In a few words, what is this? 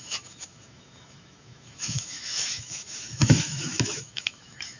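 needle and thread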